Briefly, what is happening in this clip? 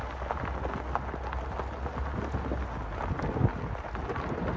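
Vehicle driving along a gravel track, with engine rumble, tyres crackling over loose stones and wind buffeting the microphone.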